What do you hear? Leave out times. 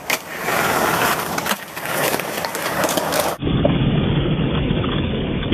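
Skateboard wheels rolling on concrete, broken by many sharp clacks and knocks of the board hitting the ground and obstacles.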